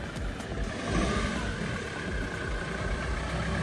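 Land Rover Defender engine running as it pulls out and drives slowly closer, growing louder near the end.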